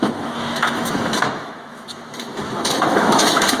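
Pull-out kitchen module of a truck camper being slid out on its slides: two sharp clicks in the first second and a half, then a rising sliding rumble as the unit comes out.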